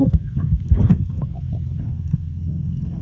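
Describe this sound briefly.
Muffled underwater sound picked up by a submerged camera: a steady low rumble with scattered clicks and knocks.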